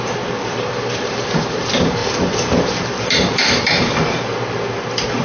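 Carving knife and fork clinking and scraping against a ceramic platter while a roast is sliced, in short sharp strokes; a cluster of scrapes about three seconds in is the loudest.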